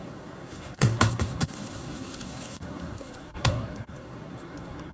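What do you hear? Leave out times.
Raw minced meat and ingredients being handled and dropped onto a tray, giving a few sharp slaps.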